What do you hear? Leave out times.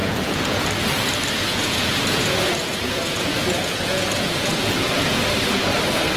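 Steady background babble of many indistinct voices, with no single voice standing out.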